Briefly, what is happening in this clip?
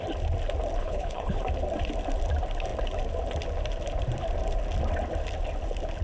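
Underwater sound picked up by a GoPro Hero3+ in its waterproof housing: a steady muffled rush of water with a low rumble and scattered faint clicks and crackles.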